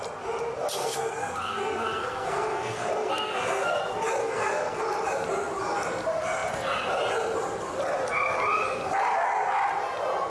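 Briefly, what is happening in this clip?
Several dogs barking and yipping in shelter kennels.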